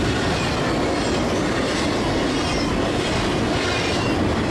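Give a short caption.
Double-stack container train of well cars rolling past close by: a steady, loud rumble of steel wheels on rail with repeated clickety-clack from the wheels.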